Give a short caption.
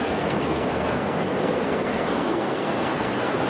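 A freight train of autorack cars passing close by.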